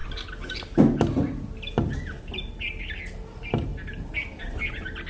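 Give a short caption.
Red-whiskered bulbul chirping in runs of quick high calls.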